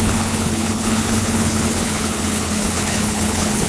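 A boat engine running steadily, a constant low hum over an even rushing noise.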